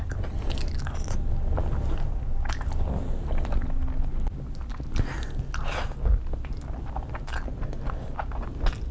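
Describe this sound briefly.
A person chewing and biting food with many small wet, crackly mouth clicks, eating fried rice and mutton by hand.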